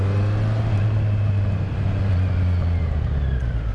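Kawasaki Z900 inline-four engine running at low road speed through a shortened exhaust, its rear tip removed so only the collector box remains. The pitch rises a little in the first second, then eases slowly down.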